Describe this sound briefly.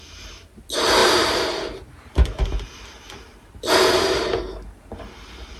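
A person inflating a 9-inch latex party balloon by mouth.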